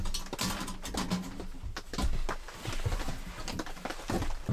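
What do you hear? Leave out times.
Irregular metal clanks, clicks and scrapes of a small sheet-metal folding camp stove being handled and stood up on its fold-out legs on a plank floor.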